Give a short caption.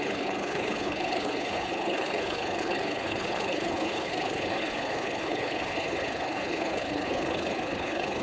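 Ruffinatti IM70 kneader running under power: a steady machine hum with a constant whine from its motor and drive as the kneading arm moves.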